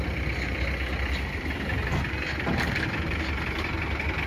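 Car engines running at low speed as cars drive slowly off a ferry ramp, a steady low rumble, with a short low thump near the end.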